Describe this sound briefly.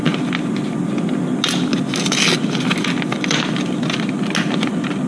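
A clear plastic resealable packaging bag being handled and opened, crinkling, with a paper insert slid out of it. The sound comes as scattered sharp crackles and clicks rather than a continuous rustle.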